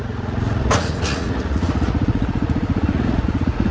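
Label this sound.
quad bike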